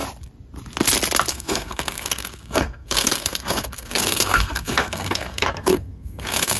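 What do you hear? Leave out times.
Crunchy foam-bead slime being squeezed and kneaded by hand: a dense, irregular crackling of the foam beads and popping of trapped air bubbles, with a few short pauses between squeezes.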